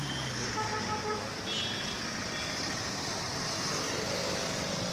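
Busy road traffic with motorcycles, auto-rickshaws and cars passing close by. One vehicle's engine falls away as it passes in the first second, and several short horn beeps sound in the first two and a half seconds.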